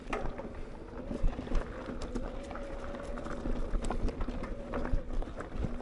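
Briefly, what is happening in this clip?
Mountain bike being ridden along a dirt trail: steady tyre and ground noise with frequent sharp clicks and rattles, and a steady mid-pitched whine that drifts slightly in pitch.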